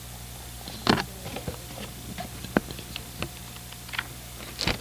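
Scattered soft clicks and short rustles of paper and small boxes being handled: gift wrap and picture-book pages. The loudest rustle comes about a second in, another near the end, over a faint steady low hum.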